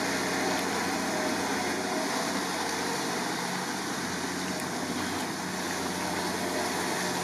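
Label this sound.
car engine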